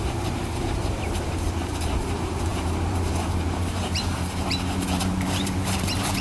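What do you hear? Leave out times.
Hoofbeats of a horse on a sand arena as it circles on a long line.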